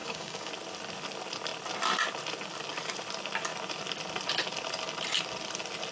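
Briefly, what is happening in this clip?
Mixed vegetables sizzling in a frying pan next to a pot of pasta water at a rolling boil, with chopsticks stirring and scraping in the pan.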